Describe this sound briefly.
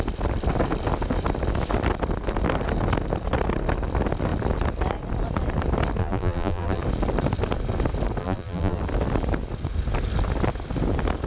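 Heavy wind buffeting on the microphone of a motor scooter cruising at about 45 km/h, with the scooter's engine and tyre noise running steadily underneath.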